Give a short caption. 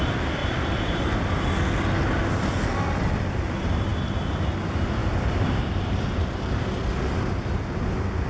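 Passenger coaches of an express train rolling away on the track, a steady wheel-on-rail rumble slowly easing off.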